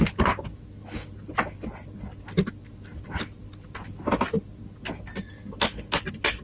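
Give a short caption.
Irregular clicks, taps and light knocks of hands handling components and cables inside an open desktop computer case.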